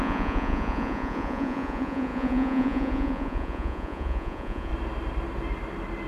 Passenger Train sound recorded on the train station in Hameln.
TASCAM DR100-MK3
LOM MikroUSI Microphones